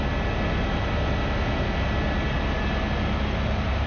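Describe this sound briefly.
Helicopter in flight, heard from inside the cabin: a loud, steady drone with thin, steady high whining tones over it.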